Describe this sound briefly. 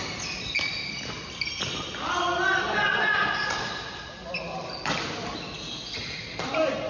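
Badminton rally in a large echoing hall: repeated sharp cracks of rackets striking a shuttlecock, mixed with players' voices calling out.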